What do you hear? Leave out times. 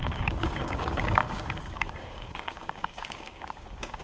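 Mountain bike tyres crackling over dry leaves and gravel on a dirt singletrack, with rattles and knocks from the hardtail bike over bumps.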